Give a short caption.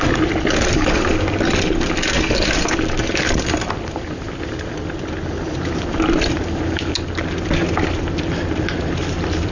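Bicycle tyres rolling over a dirt forest trail.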